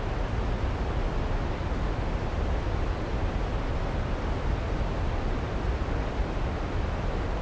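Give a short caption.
Waterfall ambience: a loud, steady rush of falling water, strongest in the deep low end.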